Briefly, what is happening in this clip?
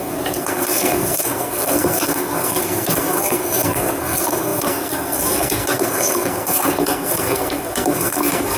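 Metal spoon stirring in a steel pan, clinking and scraping against the sides and bottom in irregular strokes.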